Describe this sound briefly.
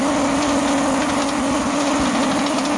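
A 5-inch gauge miniature steam locomotive running along the track, heard from the riding truck behind it as a steady rolling and running noise.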